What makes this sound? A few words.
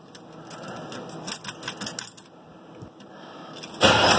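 car engine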